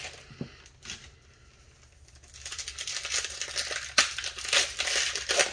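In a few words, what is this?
card pack wrapper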